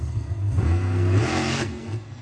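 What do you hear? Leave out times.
Monster truck engine revving hard in repeated surges, its pitch climbing and dropping.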